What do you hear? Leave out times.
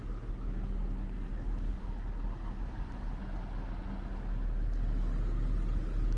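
Road traffic.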